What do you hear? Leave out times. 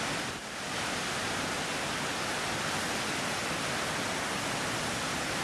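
Big storm-swell waves breaking on the shore: a loud, steady rush of heavy surf.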